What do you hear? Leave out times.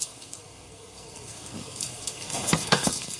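Hot oil sizzling in a wok on a gas stove, with sharp knocks and clatter of utensils against the pan.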